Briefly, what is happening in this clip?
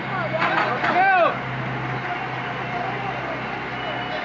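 Diesel engine of a Hitachi tracked excavator running steadily as it works, filling pits with rubble.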